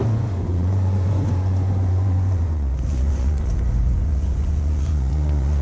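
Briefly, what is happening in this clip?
Daihatsu Feroza 4x4's four-cylinder engine running steadily under load as it drives through deep snow on mud-terrain tyres, with a rushing noise of the tyres churning snow.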